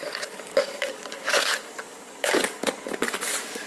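A plastic spoon scraping and scooping coarse salt in a glass jar, with a few short knocks and rustles as kitchen containers are handled.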